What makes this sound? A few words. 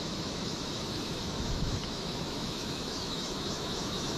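insects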